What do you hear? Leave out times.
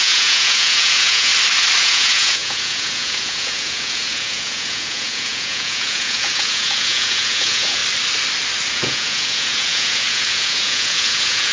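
Dried baby sardines and chopped cabbage sizzling in oil in a black steel frying pan over a gas flame.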